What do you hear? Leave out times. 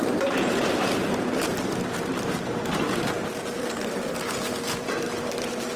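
Clear plastic bags rustling and crinkling as raw beef steaks are packed into them by hand.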